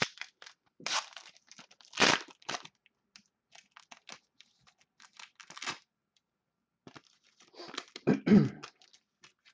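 A trading-card pack wrapper being torn open and crinkled as the cards are pulled out: a string of crackles and rustles, loudest about one to two and a half seconds in and again near eight seconds in.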